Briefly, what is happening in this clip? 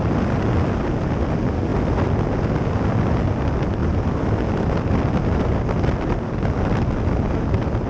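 Steady wind rush on the microphone of a sport motorcycle at cruising speed, with the bike's engine running underneath.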